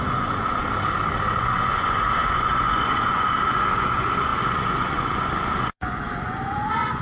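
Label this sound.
siren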